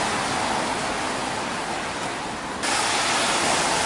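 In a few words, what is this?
street traffic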